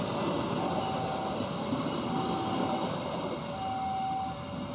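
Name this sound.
train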